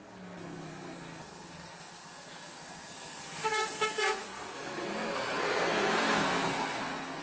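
Tour bus engine pulling round a bend with a quick series of short blasts on its Basuri 'telolet' multi-tone horn about three and a half seconds in. The engine and road noise then swell as the bus passes close by.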